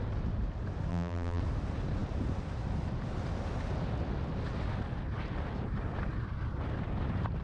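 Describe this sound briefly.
Wind rushing over the microphone of a camera worn by a skier going downhill, a loud steady rush with heavy low rumble, with skis sliding on packed, groomed snow.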